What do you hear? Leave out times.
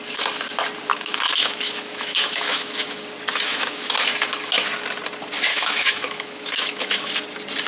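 Cardboard packaging and a plastic blister card crinkling and rustling as they are unfolded and pulled apart by hand, in irregular crackles.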